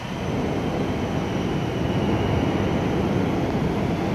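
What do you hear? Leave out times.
Hydraulic oil pump of a valve test bench running steadily and loudly, with a few faint steady whining tones.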